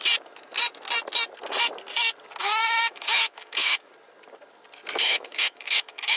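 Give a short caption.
Cordless power wrench run in short trigger bursts, one longer run with a rising whine, tightening the mounting bolts of an electric-car battery pack from underneath.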